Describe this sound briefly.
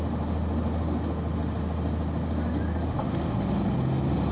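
Interior sound of a 1999 NovaBus RTS transit bus: its Cummins ISC diesel engine and ZF Ecomat automatic transmission running low and steady.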